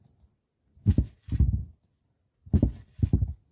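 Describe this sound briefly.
A large round stone rolled back and forth on a flat stone slab, crushing dried pomegranate seeds.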